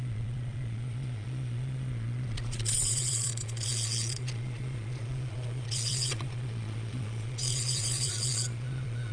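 Spinning reel's front drag knob being turned to loosen the drag, giving short runs of ratcheting clicks, five in all, under a steady low hum.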